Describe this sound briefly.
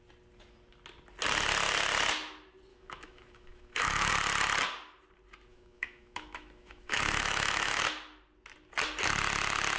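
Cordless impact wrench hammering bolts loose on a Farmall Super M engine block.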